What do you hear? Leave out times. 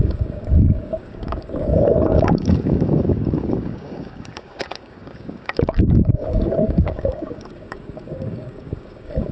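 Muffled underwater sound through a camera's waterproof housing: water sloshing and gurgling in uneven swells, with irregular knocks and clicks.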